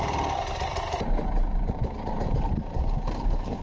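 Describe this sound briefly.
Enduro motorcycle engine running under the rider, its revs rising and falling as it climbs over rocky ground, with scattered knocks and clatter from the rocks.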